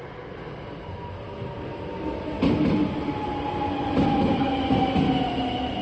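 JR West 225 series 5000 subseries electric train pulling out of the station, with a whine that slowly falls in pitch. From about two and a half seconds in, its wheels clack over the rail joints.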